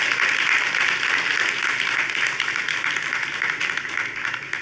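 Audience applauding, with many separate hand claps heard, slowly dying away and stopping near the end.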